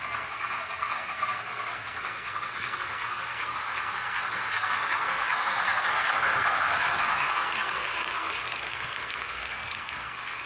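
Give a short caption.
Roco model BR 01 steam locomotive and its passenger coaches running on model track.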